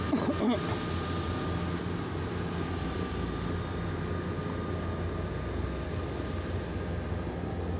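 Steady drone of farm machinery's engine running in the rice field, even in level throughout. A short pitched call cuts in briefly about half a second in.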